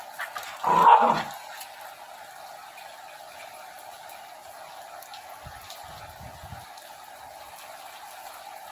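A German Spitz dog gives one short bark about a second in, over a steady hiss of falling rain.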